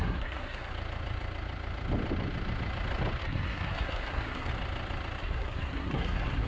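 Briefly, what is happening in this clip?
Case IH Farmall 75C tractor's diesel engine running steadily while the tractor handles a round bale on its front loader.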